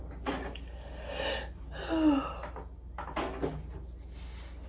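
A woman yawning: breathy inhaling with a short falling vocal sound about two seconds in, a sign of tiredness.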